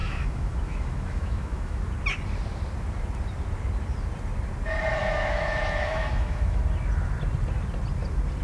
Warta river embankment, Srem - saw snarls
recorded by the river, bit outside of the city. someone working with a saw or a grinder on the other side of the river. distant traffic from the bridge (Roland r-07 internal mics)